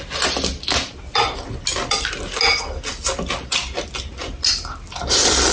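Chopsticks clicking and tapping against a glass bowl of noodle soup, in many quick sharp strikes, as noodles are lifted out. Near the end comes a longer, hissing stretch as a mouthful of noodles is slurped.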